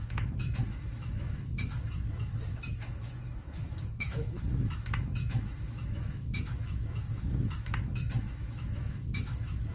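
Scattered light clicks and ticks, irregular and a few each second, over a low steady hum.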